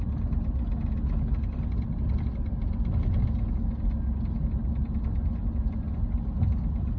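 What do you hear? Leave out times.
Old Dodge pickup truck's engine running steadily as the truck drives, heard from inside the cab as a low, even rumble.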